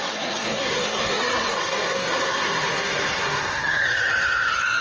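Ford F-150 pickup doing a burnout on its front tyres: engine held at high revs with the tyres spinning and smoking. About three and a half seconds in, a loud tyre squeal with a slowly falling pitch rises over it.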